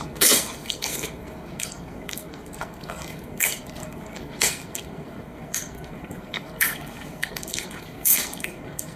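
Close-up mouth sounds of a person biting and chewing braised pork hock eaten by hand: irregular wet smacks and clicks, the loudest about half a second in.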